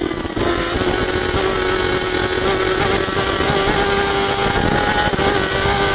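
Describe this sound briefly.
A Honda CBR1000RR superbike's inline-four engine at high revs at racing speed, heard from the onboard camera with wind rushing over the microphone.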